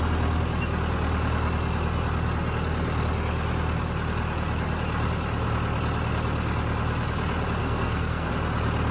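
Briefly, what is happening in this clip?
Mahindra 265 DI tractor's three-cylinder diesel engine running steadily as the tractor is driven.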